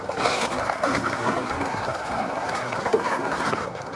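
Seawater sloshing and splashing close to a diver at the surface, steady with a few sharper splashes.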